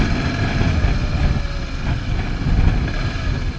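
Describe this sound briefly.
Single-cylinder 650 dual-sport motorcycle engine running at a fairly steady speed on a sandy dirt track, heard from the bike itself, over a heavy low rumble of wind and track. A few sharp knocks come from bumps along the way.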